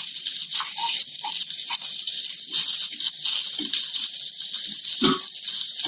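Sliced onions and green chillies sizzling steadily in a hot stainless-steel skillet, stirred with a spatula that scrapes and knocks against the pan a few times.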